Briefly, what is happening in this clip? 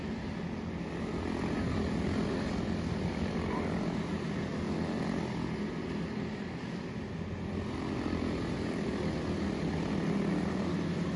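Quarter midget race cars' small single-cylinder Briggs & Stratton Animal engines running at racing speed.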